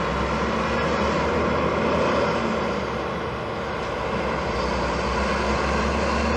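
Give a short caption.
Diesel engine of a semi truck running steadily as it pulls a combine on a trailer down the highway, its pitch shifting a few times.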